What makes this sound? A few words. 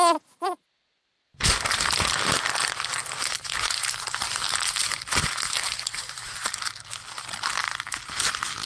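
crinkling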